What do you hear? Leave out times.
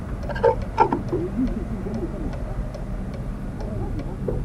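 A clock ticking faintly and steadily in a quiet room.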